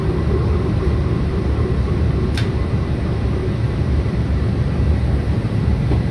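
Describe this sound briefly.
Antique Westinghouse Mini Sidewinder shaded-pole ceiling fan running near full speed with a steady low hum and rumble.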